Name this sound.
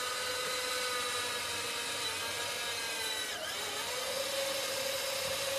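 power tool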